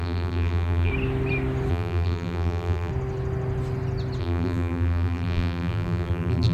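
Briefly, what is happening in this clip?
Outdoor ambience: a few short bird chirps over a steady low hum.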